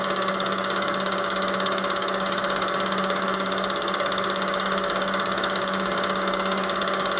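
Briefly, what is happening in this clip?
Steady, unchanging whirr of a Super 8 film projector running, with a constant low hum and a higher mechanical drone.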